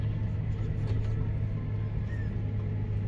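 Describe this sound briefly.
Claas Arion 420 tractor's 100-horsepower FPT engine running steadily at about 1500 revs under load, driving the mower through the PTO in 540 economy, heard from inside the cab. Light ticks come through.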